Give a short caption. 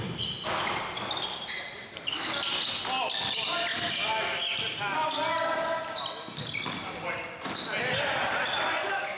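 A basketball bouncing and being dribbled on a hardwood gym floor, with players shouting to each other across a large gym.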